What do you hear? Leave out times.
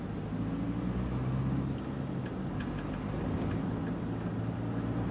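Car engine hum and road noise heard from inside the cabin while driving steadily.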